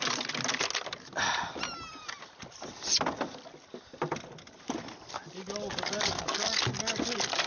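A seagull calling in a quick run of short sliding notes about one and a half seconds in, over scattered knocks and handling sounds as a red snapper is swung aboard a fiberglass boat deck.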